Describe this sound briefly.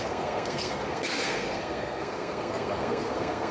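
Steady din of a crowded exhibition hall: many visitors' voices blending into a continuous background noise.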